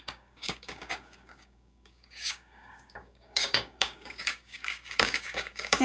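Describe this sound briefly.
Metal planner discs being worked out of a tight paperboard box.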